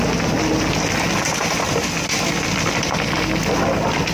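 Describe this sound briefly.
JCB backhoe loader digging in stony soil: its diesel engine running steadily under many sharp knocks and a constant crackle of rocks and earth scraped by the bucket and tumbling down.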